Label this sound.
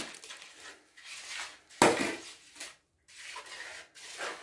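concrete scraping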